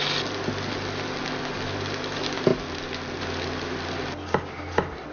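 Cubed potatoes sizzling in fat in a stainless steel frying pan, with a single knock near the middle. From about four seconds in, a knife chops green onions on a wooden cutting board, five strikes about two a second.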